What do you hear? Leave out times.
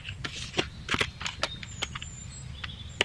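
Paper banknotes being handled and folded into a small paper envelope: light rustling and crinkling with many small sharp clicks and taps.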